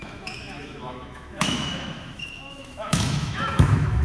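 A volleyball being struck in a gym: two sharp slaps of the ball, about three seconds in and again just before the end, over players' voices echoing in the hall.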